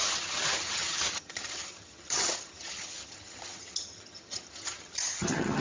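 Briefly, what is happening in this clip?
Clothing rustling as zippers on a jacket and a black suit are done up.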